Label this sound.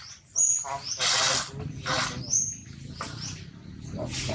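bird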